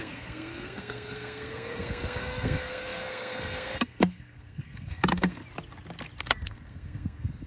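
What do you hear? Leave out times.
Bissell Zing bagless canister vacuum running with a steady motor whine that dips in pitch several times.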